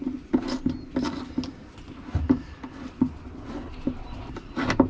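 A spanner working a tight nut off a through-hull bolt: irregular small metallic clicks and knocks over a steady low hum.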